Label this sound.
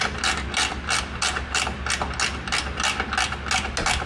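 ratchet wrench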